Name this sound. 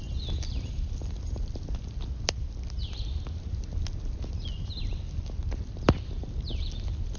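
bird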